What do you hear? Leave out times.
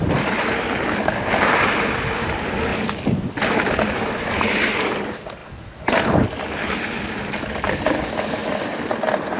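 Mountain bike riding fast downhill on a hard-packed dirt and gravel trail.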